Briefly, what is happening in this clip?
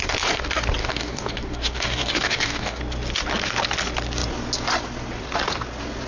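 Food-prep sounds: a chef's knife cutting through red cabbage on a plastic cutting board, and metal colanders and bowls knocking and clinking, in irregular sharp strokes.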